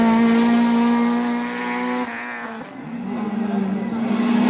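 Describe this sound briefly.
Honda Civic race car's four-cylinder engine held at high revs up a winding hillclimb, the pitch wavering with throttle and gear changes.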